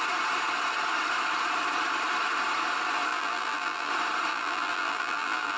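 Princess House glass electric kettle with a 1500-watt heating element heating water: a steady rushing hiss with no change in pitch.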